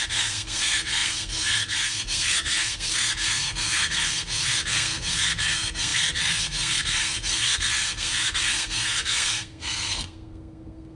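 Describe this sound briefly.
Atoma #140 coarse diamond plate scraping back and forth across a Naniwa Chosera 400 whetstone in quick, even strokes, flattening the stone.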